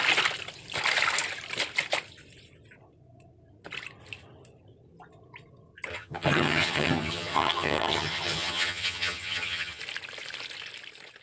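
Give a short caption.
Water from a tap splashing and sloshing in a plastic basin as hands rinse green onions.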